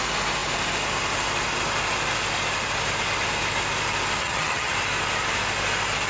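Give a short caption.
A 36-inch band sawmill's blade running steadily through a large mahogany plank, with its drive machinery, making an even, continuous saw noise.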